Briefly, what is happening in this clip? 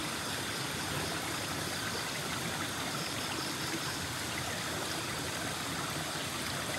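River water running steadily over and between boulders, an even rushing with no breaks.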